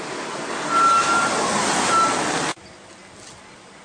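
A loud, steady rush of vehicle noise with two short high-pitched beeps, about one and two seconds in. It cuts off abruptly a little after two and a half seconds.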